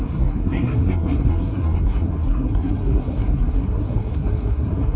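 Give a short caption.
Steady low road rumble of a car being driven, engine and tyre noise heard from inside the cabin.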